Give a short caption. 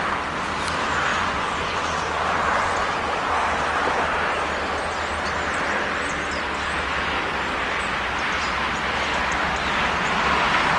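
Steady outdoor background hum with no train passing, with faint bird chirps scattered through it.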